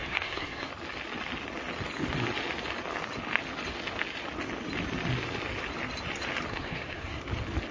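Bicycle tyres rolling over a gravel trail: a steady hiss with scattered clicks and rattles from the bike, and one sharper click a little under three and a half seconds in.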